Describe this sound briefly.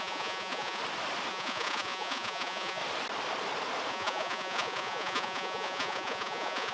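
Small waterfalls cascading over boulders into a rocky creek.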